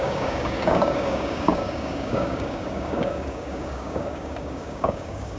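Peckett steam tank locomotive rolling slowly along the track, with a steady hiss of steam and occasional clanks from the running gear, growing fainter toward the end.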